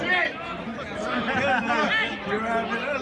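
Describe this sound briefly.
Football crowd chanting.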